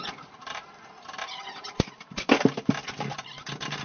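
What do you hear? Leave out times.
Steel studs and track being handled and fitted, with irregular metallic clattering, knocks and scraping, and a few short bursts of a small power tool's motor.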